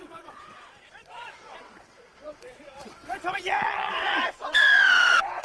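Rugby players shouting on the pitch around a maul at the try line, louder about three and a half seconds in. Near the end comes a single loud referee's whistle blast, under a second long and falling slightly in pitch, as a try is scored.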